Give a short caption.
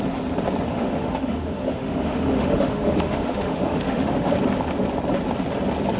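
Honda CR-V driving on a gravel road, heard from inside the cabin: steady tyre and road rumble with a constant scatter of small clicks as gravel crackles under the tyres.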